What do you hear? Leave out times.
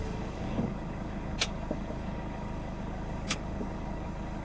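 Hyundai i40's engine idling, heard from inside the cabin.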